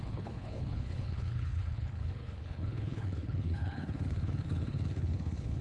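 Petrol dirt bike engines running at low speed with a steady low pulsing, getting louder about two and a half seconds in as a bike pulls up alongside.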